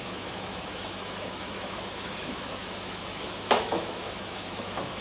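Steady rush of running water, with a sudden sharp sound about three seconds in and a fainter one a little over a second later.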